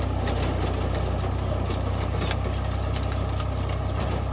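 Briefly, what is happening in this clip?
Deutz-Fahr 55 hp tractor's diesel engine running under load as it drives a rotary tiller through soil, with scattered clatter from the tiller.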